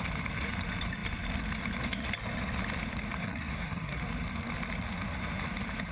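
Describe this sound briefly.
Nissan VQ35 3.5-litre V6 of an off-road racing buggy running under way at fairly steady revs, heard from on board along with a constant rush of noise.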